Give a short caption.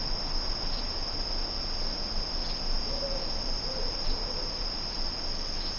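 Insects chirping in a steady, unbroken high chorus.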